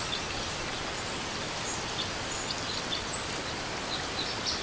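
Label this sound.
bird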